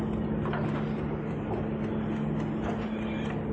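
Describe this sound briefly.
Disposable plastic cup counting and flow-wrap packing machine running: a steady motor hum with irregular clicks and knocks from its moving parts.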